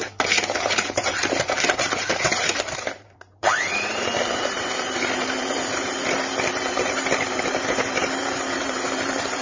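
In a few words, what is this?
hand mixer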